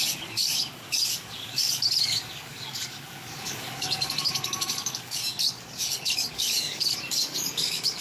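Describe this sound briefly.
Many small caged birds chirping and twittering in a dense, continuous chorus.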